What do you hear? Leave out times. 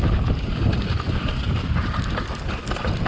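Mountain bike riding over a dirt singletrack trail: tyres crunching over dirt and leaves, the bike rattling and knocking over bumps, and wind buffeting the microphone.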